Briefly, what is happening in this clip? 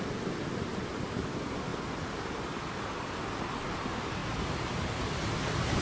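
Ocean surf breaking and washing up a beach, steady noise that swells and ebbs in three slow surges.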